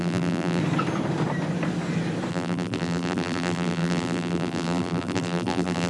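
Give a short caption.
A steady, loud, low mechanical drone that runs unbroken.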